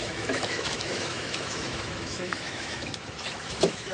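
Boat outboard motor idling low with wind on the microphone, and a single sharp knock just before the end.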